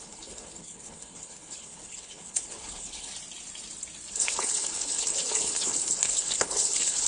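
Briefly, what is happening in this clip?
Battered chicken pakoras deep-frying in hot oil in a wok, a steady sizzle, with a few sharp clinks of a metal spatula against the pan.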